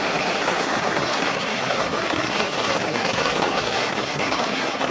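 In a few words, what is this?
wind noise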